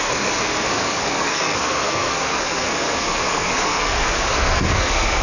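Steady rush of a waterfall, an even hiss of falling water. About three and a half seconds in, a low rumble joins it.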